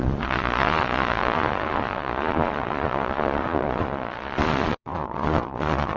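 Wind buffeting the microphone: a loud, steady rumble and hiss with no pitch to it, which cuts out for an instant about four and a half seconds in.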